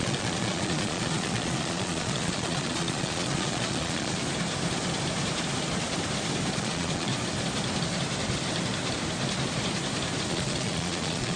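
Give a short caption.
Massey Harris 726 combine harvester at work, its engine and threshing machinery running together in a steady, loud mechanical din with a constant low hum.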